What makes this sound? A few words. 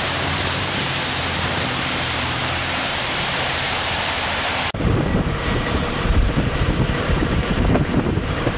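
wind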